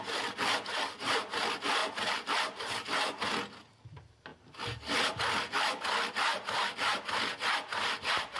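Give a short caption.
Handsaw cutting into a peeled round log in quick, even back-and-forth strokes, making the saw cuts for a round-log corner notch.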